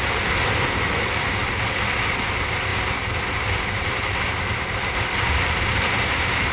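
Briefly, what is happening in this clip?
Wind rushing and buffeting over the camera microphone on a motorcycle cruising at highway speed, with the bike's engine and tyre noise running steadily underneath.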